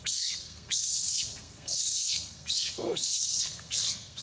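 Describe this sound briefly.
Long-tailed macaque screaming.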